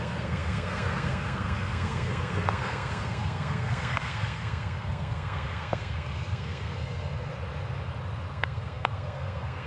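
Jet airliner's engines on arrival, a steady roar with a heavy low rumble and a broad hiss that holds level throughout.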